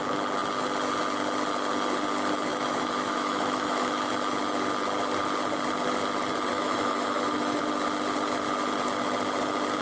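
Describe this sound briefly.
Electric mixer running steadily at low speed, its twin beaters whisking egg-and-sugar batter in a stainless steel bowl. It gives an even motor hum that holds one pitch throughout.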